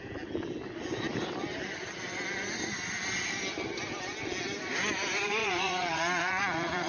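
Motocross bike engines running hard, with several bikes overlapping. Their pitch rises and falls rapidly as riders work the throttle, wavering most strongly in the second half.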